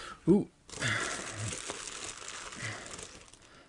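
Clear plastic bags holding plastic model-kit sprues crinkling as they are lifted and handled, an irregular rustle that fades toward the end.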